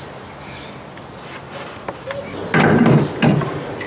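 A few loud metal clunks and knocks in quick succession, a little over halfway through: the long-tail mud motor's metal mounting parts being handled and set into the clamp-on transom bracket.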